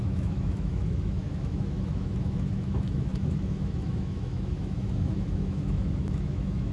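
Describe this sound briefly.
MRT Yellow Line rubber-tyred monorail train (Innovia Monorail 300) running between stations, heard from inside the car: a steady low rumble and hum.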